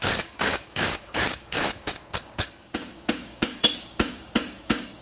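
Wire brush scrubbing scale off a red-hot steel horseshoe on an anvil in quick even strokes, about three a second. A little past halfway it changes to light hammer blows on the shoe against the anvil, each with a short ring, at about the same pace: the final flattening.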